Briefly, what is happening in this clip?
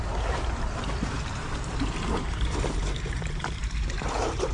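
Water trickling and running steadily over a low rumble, with scattered light knocks here and there.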